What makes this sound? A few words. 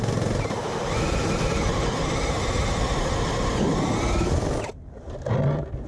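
drill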